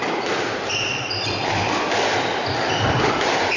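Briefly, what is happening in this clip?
Squash rally: the ball repeatedly smacking off rackets and the walls, with short high squeaks of court shoes on the wooden floor.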